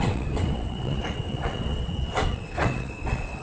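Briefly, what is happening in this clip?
New York City Subway G train pulling into the station and braking.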